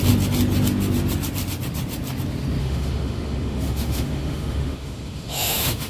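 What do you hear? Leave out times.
A hand pruning saw cutting through a waru Taiwan branch just below an air layer.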